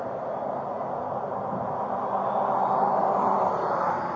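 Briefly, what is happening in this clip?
Steady road traffic and engine noise, with a low engine hum, heard at the roadside.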